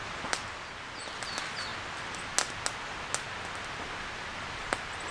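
Steady outdoor hiss broken by irregular sharp crackles or clicks, with a quick run of three short, falling bird chirps about one to one and a half seconds in.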